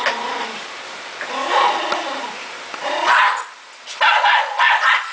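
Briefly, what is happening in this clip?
Dog growling and barking aggressively at a person in bite padding.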